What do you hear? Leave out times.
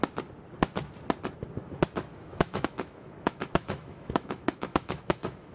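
Starmine fireworks barrage.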